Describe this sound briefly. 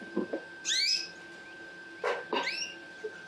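Knife cutting and splitting pomegranate peel, giving sharp crisp cracks and snaps, mixed with four short rising squeaks and a few thin high chirps.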